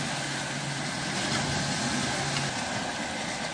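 A steady low engine hum that cuts out about two and a half seconds in, over a continuous rushing noise.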